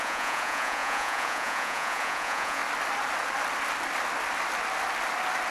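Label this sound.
audience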